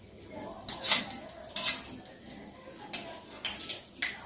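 Kitchen utensils and dishes clinking and knocking in short separate clatters, about six times, the loudest about one and two seconds in.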